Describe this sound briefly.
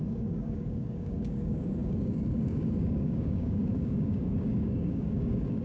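Inside the cabin of an Airbus A320.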